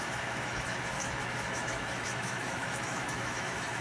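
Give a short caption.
Water bubbling steadily with small scattered pops, over a low steady hum.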